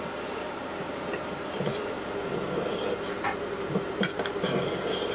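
Homemade center-finding gauge drawn along the edge of a pine board, its pencil scribing the centre line between two guide bearings: a faint rubbing scratch, with a few light clicks of the tool against the wood, the sharpest about four seconds in.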